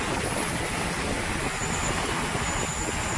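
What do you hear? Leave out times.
Large multirotor washing drone hovering, its propellers giving a steady drone, with water hissing from its spray wand.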